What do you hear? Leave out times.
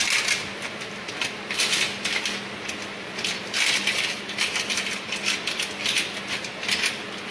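Irregular light clicks and taps of hands setting twisted cinnamon-bread dough onto a flat baking tray, a few of them sharper, over a faint steady low hum.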